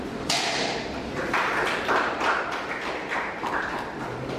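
Sharp snaps and thuds from the strikes and stances of a taekwondo form: one loud hit about half a second in, then a quick run of about six more.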